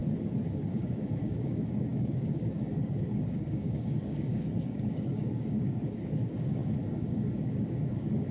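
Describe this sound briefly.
Steady low rumble of an airliner's cabin in flight: engine and airflow noise heard from inside the fuselage, unchanging in level.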